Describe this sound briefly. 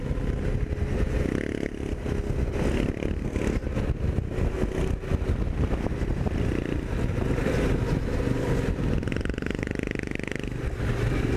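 Off-road motorcycle engine running under way, its note rising and falling with the throttle.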